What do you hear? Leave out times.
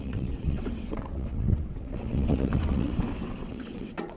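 Mountain bike riding fast down a dry dirt singletrack: wind buffeting the microphone, tyres rolling over dirt, and the bike rattling and knocking over bumps and roots.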